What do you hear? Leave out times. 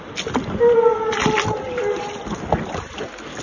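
Coonhounds baying on a cold trail.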